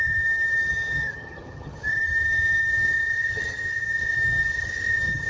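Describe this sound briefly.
A train whistle blows three long blasts on a single high, steady note.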